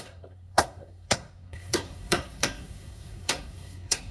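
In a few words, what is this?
hammer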